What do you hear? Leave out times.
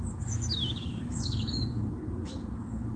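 Small birds chirping and twittering on and off, with several quick falling whistles, over a steady low rumble.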